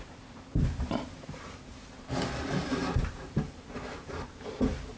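A large handheld board being lifted and propped against a wall: several dull knocks and thumps as it bumps into place, with a stretch of rubbing and scraping about halfway through.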